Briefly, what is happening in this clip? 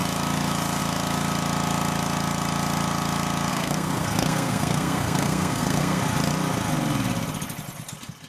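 Briggs & Stratton engine of a 2800 PSI pressure washer running steadily under load, with the water jet hissing from the spray gun. The pump is making pressure again now that the sheared key between engine and pump is fixed.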